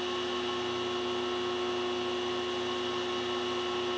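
Steady hum of a powered-up but idle Kitamura CNC machining centre, its cooling fans and electrics running: an even hiss with several steady tones and no cutting or axis motion.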